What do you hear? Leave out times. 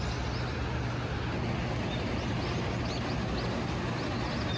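Outdoor ambience of small birds chirping and whistling, with short calls that drop sharply in pitch, over a steady rushing background noise.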